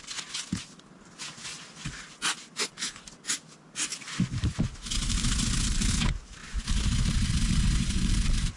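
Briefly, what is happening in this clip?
Scrubbing in several bursts as a revolver's frame and barrel are brushed clean, with scattered clicks and knocks of metal parts and tools being handled between them.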